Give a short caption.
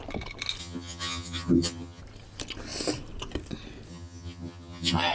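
Close-miked chewing and crunching of crispy fried chicken, with many small crisp crackles and wet mouth clicks scattered throughout.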